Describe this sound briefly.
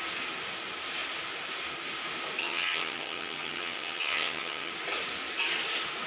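Metal spatula scraping and turning sliced okra and egg in a wok, in short irregular strokes over a steady frying hiss.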